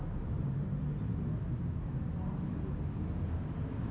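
Steady low rumble of busy city road traffic.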